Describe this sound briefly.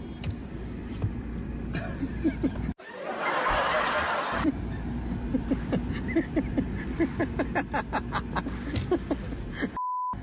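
Censor bleep.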